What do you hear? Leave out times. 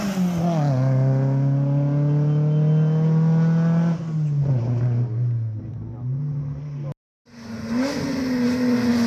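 Historic competition car engines running hard as cars pass one after another, the first a Lancia Fulvia coupé's V4, with engine pitch rising on acceleration and dropping at gear changes and lifts.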